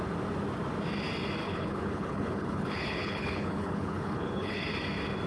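A woman breathing with effort while holding a side crow (Parshva Bakasana) arm balance: short breaths about every two seconds.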